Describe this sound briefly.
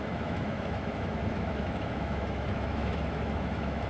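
Isuzu Turquoise midibus's four-cylinder diesel engine idling steadily while the bus stands still.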